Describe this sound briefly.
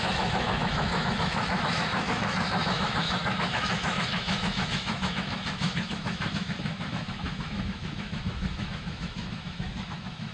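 BR Standard Class 5 two-cylinder 4-6-0 steam locomotive No. 73082 passing with its train.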